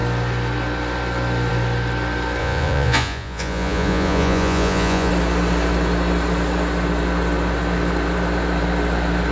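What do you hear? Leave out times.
Agmac colloid-mill nut-butter emulsifier running steadily, its electric motor humming as it grinds toasted hulled sesame into paste.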